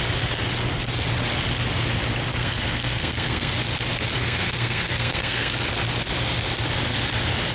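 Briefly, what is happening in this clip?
Steak sizzling on the grate of a charcoal grill: a steady hiss with occasional sharp crackling pops.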